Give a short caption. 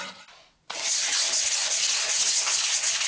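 Hand sanding of a cleaver's wooden handle with sandpaper: a steady, rapid rasp of back-and-forth strokes.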